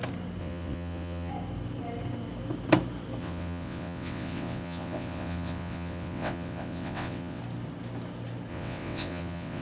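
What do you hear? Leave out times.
Screwdriver work on the opened Epson L120 inkjet printer's plastic and metal chassis: scattered small clicks and taps with a few sharper knocks, over a steady low hum.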